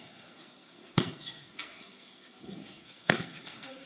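A football struck by players' feet: two sharp thuds, about a second in and again some two seconds later, as it is kicked back and forth in a game of foot volleyball.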